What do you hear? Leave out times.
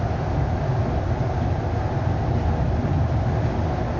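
Airport shuttle train (automated people mover) running at speed through a tunnel, heard from inside the car: a steady low rumble with a hum above it.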